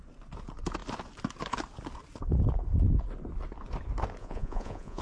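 Hooves of pack horses and mules clip-clopping at a walk on a dirt trail, with two heavy low thuds about two and a half seconds in.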